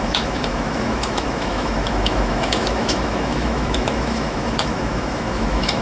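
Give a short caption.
Sparse light clicks and taps of a hand tool on the metal and plastic parts of an old CRT monitor, as a fastener is turned at without coming loose, over a faint low hum.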